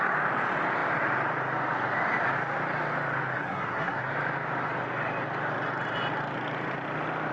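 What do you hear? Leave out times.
Steady road and traffic noise heard from a small motorcycle riding through city traffic.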